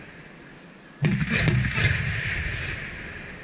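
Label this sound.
fireworks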